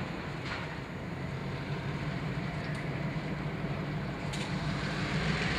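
EMD two-stroke diesel locomotive engine running with a steady low drone, with a few faint clicks over it.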